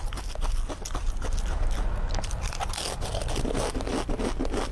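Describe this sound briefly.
Potato crisps being bitten and chewed.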